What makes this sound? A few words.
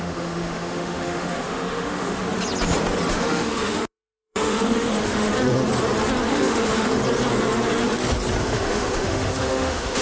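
bee swarm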